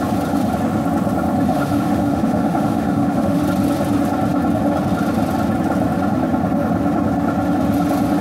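Car ferry's engines droning steadily while the ship is underway, a constant hum made of several steady tones with no change in pitch.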